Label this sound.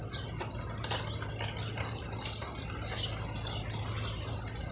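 birds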